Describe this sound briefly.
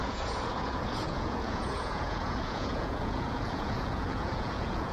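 Steady road traffic noise from passing cars and buses, an even rumbling hiss with no distinct events.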